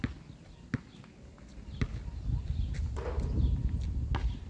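A basketball bouncing on a hard court: a handful of single sharp bounces at uneven intervals, with a short rattling clatter a little after three seconds in.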